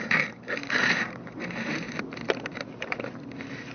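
Scraping and rustling of a player's gear and clothing against a wooden barricade, with two short louder swells near the start and scattered sharp clicks after.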